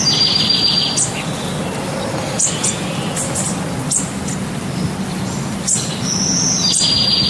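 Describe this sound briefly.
Birdsong soundtrack.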